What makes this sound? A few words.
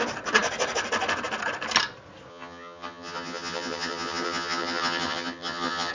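handsaw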